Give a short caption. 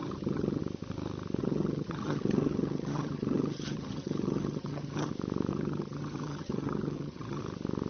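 Domestic cat purring steadily.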